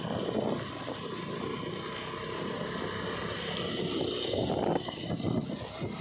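Motorcycle engine running steadily under way, mixed with wind rushing over the microphone.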